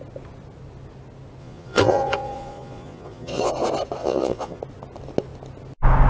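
Brocock BRK Ghost PCP air rifle firing a single shot about one and a half seconds in, a sharp crack with a brief ringing after it. About a second later the cocking action is worked for the follow-up pellet: a rattling, rasping run of metal clicks, then one more click. Near the end a steady louder hum starts abruptly.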